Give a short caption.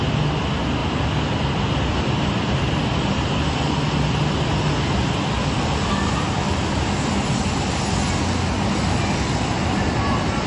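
E8 series Shinkansen train pulling out of the station, its seven cars rolling past close by with a steady rush of wheel and running noise over a low hum.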